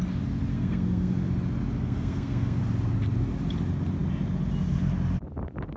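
A boat's engine drones steadily and low. About five seconds in it cuts off sharply and gives way to wind buffeting the microphone.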